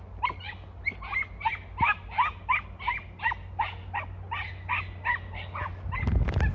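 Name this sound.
dog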